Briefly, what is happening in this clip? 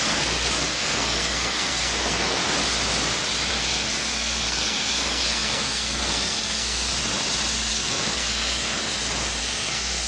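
Steam locomotive running with a steady hiss of steam.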